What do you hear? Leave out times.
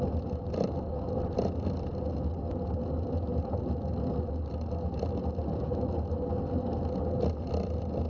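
Wind and wet-road tyre noise from a bike on the move, with a car's engine running alongside at close range.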